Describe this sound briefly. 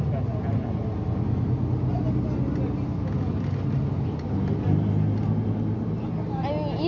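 Inside a 2017 New Flyer XD40 diesel transit bus under way.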